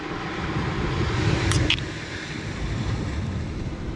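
Steady rushing of wind and surf at the beach, swelling slightly and then easing. A metal spoon serving the stew makes two short clicks a little under two seconds in.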